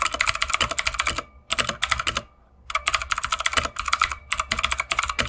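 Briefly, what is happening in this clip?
Fast typing on a Redragon K552 Kumara mechanical keyboard: a dense, steady stream of key clicks and keystrokes, broken by a few short pauses.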